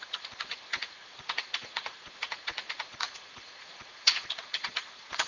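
Typing on a computer keyboard: a quick, irregular run of faint key clicks, with a few louder keystrokes in the last two seconds.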